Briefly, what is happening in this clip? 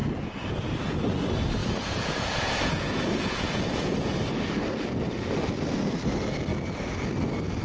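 Boeing C-17A Globemaster III's four turbofan engines running steadily with a faint high whine as the aircraft turns onto the runway for its takeoff.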